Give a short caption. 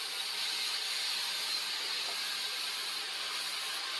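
Large vertical band saw running and cutting a log of dry wood into boards: a steady loud hiss of the blade in the wood over a constant low motor hum, with a few faint knocks.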